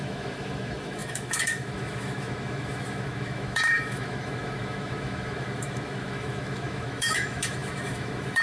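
Metal spoon clinking against a stainless steel mixing bowl while measuring out lemon juice: five or so separate clinks, the loudest about three and a half seconds in, some with a short ring. A steady low hum runs underneath.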